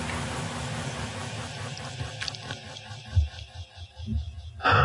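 A man's long sigh or exhale close to a handheld microphone, loud and fading out, about four and a half seconds in. Before it the room is near silent, with a few faint clicks.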